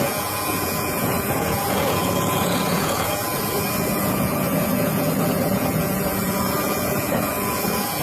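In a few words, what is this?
hand mixer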